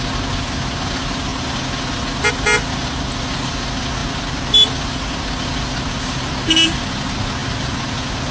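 Street traffic with a steady engine-and-road rumble and car horns tooting: single short beeps every few seconds, then a rapid string of quick beeps near the end.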